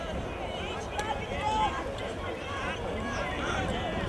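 Several people talking at once at a distance, their voices overlapping into a low babble over a steady low rumble.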